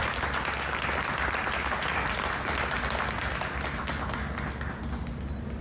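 Audience applauding: a dense patter of many hand claps that thins out and fades over the last second or two.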